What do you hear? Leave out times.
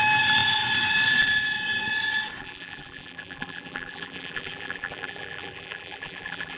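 Sound decoder of a model GWR Pannier tank locomotive playing steam-engine sounds through its small speaker: rhythmic chuffing.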